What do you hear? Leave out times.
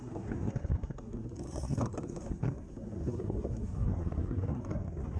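Ice boat sailing over lake ice.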